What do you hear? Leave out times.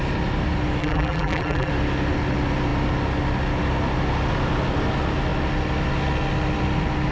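Motorcycle engine running under way, with wind buffeting the microphone.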